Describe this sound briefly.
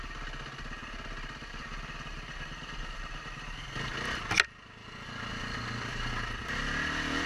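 Four-stroke single-cylinder engine of a 2016 KTM 350 EXC-F dirt bike being ridden on a trail, its revs rising and falling with throttle and gear changes.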